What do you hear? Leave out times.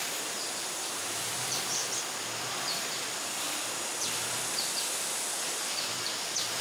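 Outdoor ambience with a steady high-pitched insect drone that shifts pitch a few times and slowly grows louder, with scattered faint ticks and chirps.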